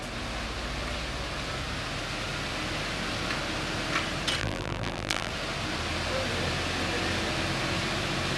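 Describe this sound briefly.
Concrete pump running with a steady low drone while wet concrete is pumped through the delivery hose and raked out over the reinforcing mesh, with a few sharp clicks of tools.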